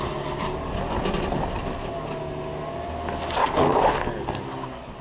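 Jeep Rubicon's engine running at low revs while crawling over a rocky trail, with scattered clicks and crunches of stones under the tyres. A louder grinding crunch comes about four seconds in.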